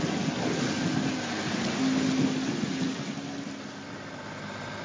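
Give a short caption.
Wind and water rushing past a yacht under way: a steady noisy rush with a low hum that shifts in pitch.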